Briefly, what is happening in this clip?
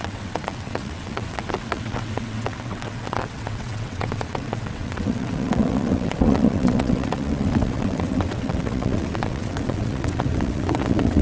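Summer thunderstorm.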